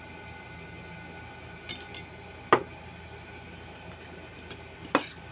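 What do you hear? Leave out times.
A spoon knocking and clinking against a ceramic salad bowl as chopped vegetables are tossed with dressing.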